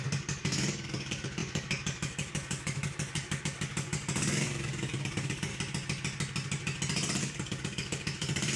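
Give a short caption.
Small edger engine with a homemade straight-pipe exhaust, running bare with its throttle worked by hand: a steady pulsing beat that sounds like a Harley, revved briefly several times.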